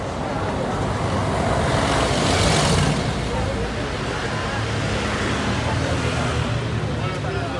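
Road traffic: a vehicle goes by, its noise swelling to a peak about two and a half seconds in and then fading, over a steady low hum.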